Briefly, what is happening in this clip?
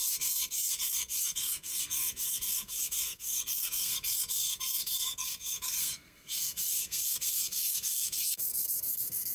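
Flat side of a deba knife's blade rubbed back and forth on a wetted Shapton Glass 1000-grit whetstone to polish the shinogi line: a rapid, even run of hissing, scraping strokes.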